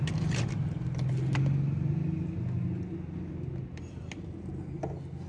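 An engine running with a low hum that fades after about three seconds. A few sharp clicks come as plastic CPVC pipe fittings are handled.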